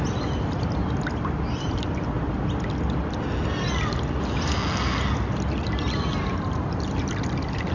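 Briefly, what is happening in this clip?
Thin stream of water pouring steadily from a plastic container into a shallow glazed ceramic dish of water, trickling and splashing, with a few brief sharper ticks along the way.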